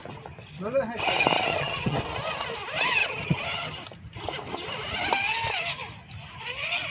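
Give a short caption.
Human voices talking and exclaiming in phrases, with rising and falling pitch.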